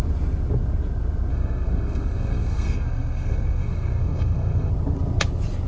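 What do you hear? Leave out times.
Low, steady rumble of a Volvo car moving at low speed, heard from inside the cabin.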